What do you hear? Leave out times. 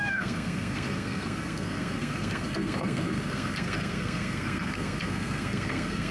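Birds calling with short chirps.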